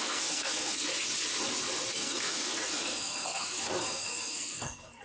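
Sink tap running full while hands are washed under it; the water is turned off abruptly about four and a half seconds in.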